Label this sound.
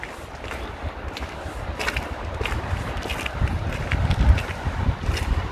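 wind noise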